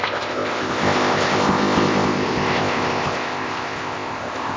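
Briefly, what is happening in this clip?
Small ocean waves breaking and washing up the sand at the water's edge.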